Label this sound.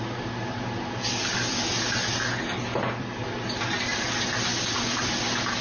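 spray paint can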